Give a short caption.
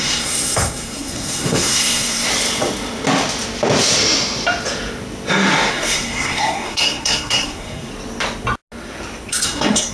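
Breakfast-table clatter: spoons and cutlery clinking and knocking against bowls and dishes in a run of sharp clinks, with juice poured from a jug into a glass.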